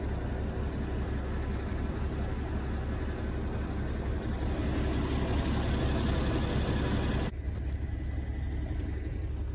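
Farm tractor engine running steadily at idle, with a broad hiss over it that drops out sharply about three-quarters of the way through.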